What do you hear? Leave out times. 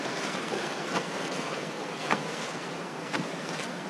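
Fast river water rushing and splashing around a canoe running through riffles and small rapids.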